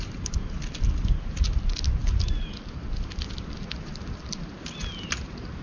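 Small birds pecking and cracking sunflower seeds on a concrete bird bath rim close to the microphone: a run of quick, irregular clicks and taps. Two short, falling chirps come about two and a half seconds in and again near five seconds.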